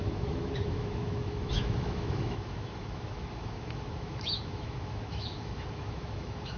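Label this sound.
songbird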